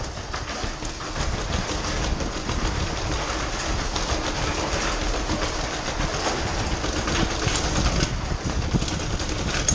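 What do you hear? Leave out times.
Mountain bike rattling and clattering as it is ridden fast over brick paving and stone, the frame and parts jolting continuously under tyre and wind noise.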